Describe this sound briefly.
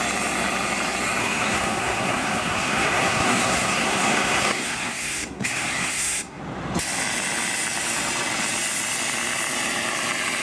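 Road-marking machine running with the steady hiss of its hot spray-plastic spray gun laying a line.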